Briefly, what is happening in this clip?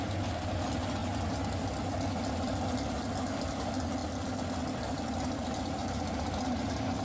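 Drag-racing V8 muscle car engines, among them a 1965 Pontiac GTO's: a deep idle rumble.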